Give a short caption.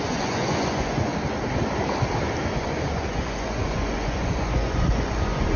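Ocean surf washing onto the beach, with wind buffeting the microphone.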